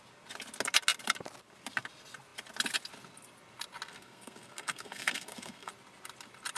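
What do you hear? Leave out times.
Small Carrara marble mosaic tiles clicking and clattering against each other and the floor as mosaic sheets are set down and shifted into place.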